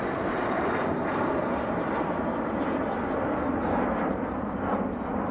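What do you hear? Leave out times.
Jet engine roar of an Airbus A330-322's Pratt & Whitney turbofans at takeoff thrust as the airliner climbs away, a loud steady rumble that eases slightly as it recedes.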